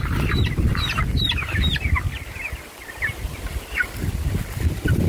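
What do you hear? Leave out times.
Three-week-old broiler chicks peeping.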